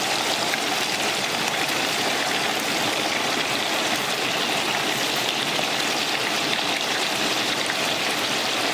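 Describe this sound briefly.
Fish pieces deep-frying in bubbling oil in a clay pot.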